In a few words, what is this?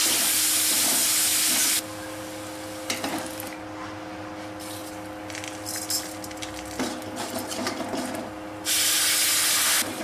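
frying pan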